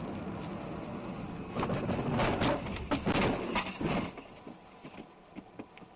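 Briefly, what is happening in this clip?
Loud car interior noise picked up by a dashcam's microphone: engine running and road noise.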